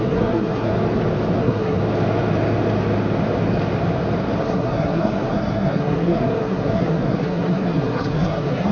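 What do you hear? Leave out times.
Cabin noise of a Nissan Patrol four-wheel drive towing a camper trailer at road speed: steady engine and tyre drone.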